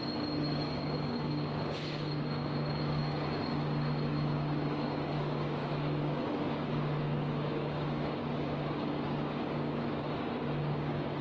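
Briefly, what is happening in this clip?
A WDP4B diesel-electric locomotive and its passenger coaches rolling past along a station platform: a steady low diesel engine rumble over the noise of the coach wheels.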